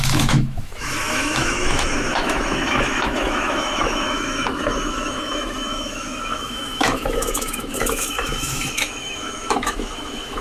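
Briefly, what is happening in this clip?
Dirt Devil Spider M607 robot vacuum running on a wooden tabletop.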